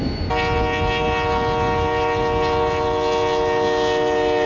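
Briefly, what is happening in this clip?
EMD diesel-electric locomotives in a run of scenes. First a locomotive engine runs with a low rumble.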